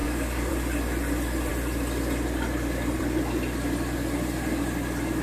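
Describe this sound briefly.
Aquarium filter running: a steady wash of moving water over a constant low hum, unchanged throughout.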